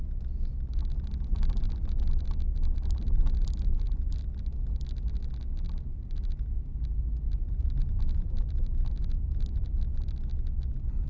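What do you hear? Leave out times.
Car driving, heard from inside the cabin.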